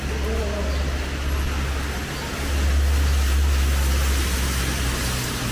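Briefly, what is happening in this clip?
Street traffic, with a large vehicle's engine rumbling low.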